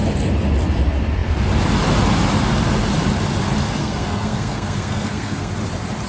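Road traffic on a slushy highway: a snowplow truck's engine rumbling at first, then, about one and a half seconds in, a steady hiss of tyres driving through wet slush that slowly fades.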